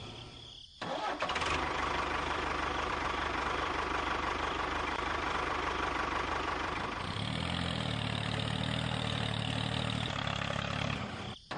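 Tractor engine running steadily. It starts suddenly about half a second in, turns to a lower note for a few seconds midway, cuts out briefly near the end and picks up again.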